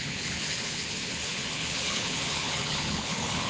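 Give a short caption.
Thunderstorm: a steady hiss of heavy rain over the low, rolling rumble of distant thunder.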